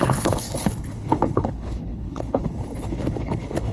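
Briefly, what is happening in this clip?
Handling and opening a small cardboard Mini GT model-car box: a string of light clicks, taps and crinkles of cardboard and plastic.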